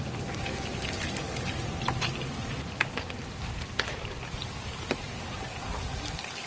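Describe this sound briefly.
Pork rib pieces deep-frying in hot oil in a metal wok: steady bubbling and crackling, with many sharp pops and ladle clinks.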